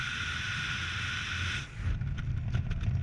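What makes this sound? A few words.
wind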